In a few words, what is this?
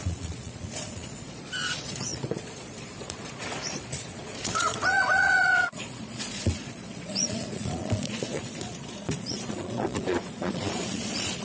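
rooster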